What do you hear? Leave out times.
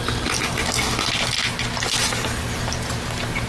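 A person chewing gummy candy.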